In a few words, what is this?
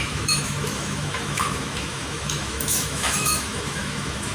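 spoon and bowl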